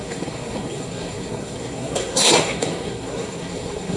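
A person coughing once, sharply, a little over halfway through, over the steady murmur of a room.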